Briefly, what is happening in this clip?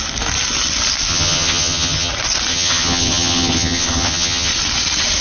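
Turkey leg sizzling as it sears directly on the hot grate of a charcoal grill, building a crust.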